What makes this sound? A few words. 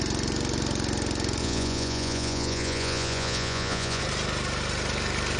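lawn tractor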